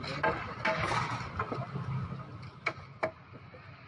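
Sharp 'dak-dok' knocks from workers building a concrete-block safety wall: four strikes in two quick pairs, the first pair early and the second near the end, over a low steady background rumble.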